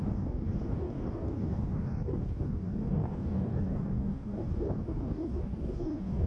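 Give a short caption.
Wind buffeting the microphone of a camera on a moving bicycle: a loud, steady low rumble.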